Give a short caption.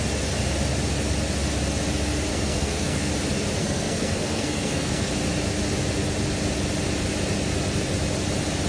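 Steady, loud running noise of a meltblown nonwoven fabric production line: an even rushing roar of machinery and air blowers, with a low hum and a few faint steady tones underneath.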